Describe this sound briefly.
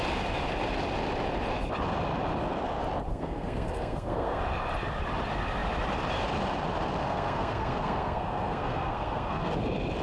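Wind rushing over the camera microphone during paraglider flight: a loud, steady rumble that dips briefly a few times.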